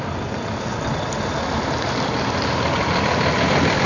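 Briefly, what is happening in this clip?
A Hato Bus double-decker sightseeing bus driving past.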